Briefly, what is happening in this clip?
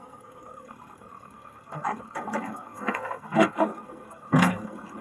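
JCB 3DX backhoe loader's diesel engine running with a steady hum.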